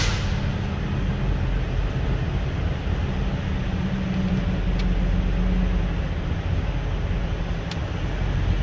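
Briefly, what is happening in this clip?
Steady low engine and road rumble heard from inside a vehicle's cab as it drives slowly.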